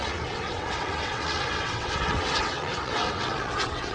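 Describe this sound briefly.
Radio-controlled model airplane flying high overhead: the steady whine of its motor and propeller.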